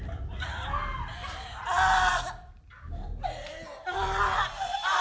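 A woman laughing wildly without words, in several broken, breathy bursts with wavering pitch, over a low steady rumble.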